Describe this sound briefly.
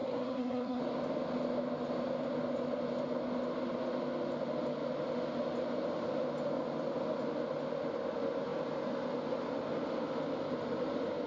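Class 91 electric locomotive running with a steady, loud humming drone of several held tones that do not rise or fall.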